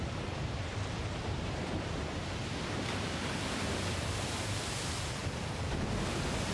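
Loud rushing and splashing sea water as a harpooned whale thrashes beside a small wooden boat, with wind buffeting the microphone.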